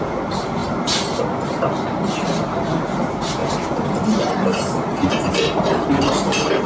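Scattered light clicks and taps from the parts of a ceiling fan's light kit being fitted by hand, coming more often and a little louder near the end.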